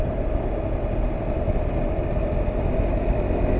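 Adventure motorcycle riding at low speed, heard from the rider's camera: a steady low engine and road rumble mixed with wind noise, growing a little louder near the end.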